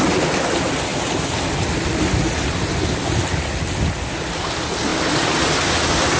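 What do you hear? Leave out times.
Sea waves washing and breaking against shore rocks.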